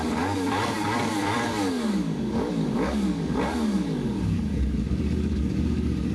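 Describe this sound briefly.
Motorcycle engines revving, with many overlapping rises and falls in pitch.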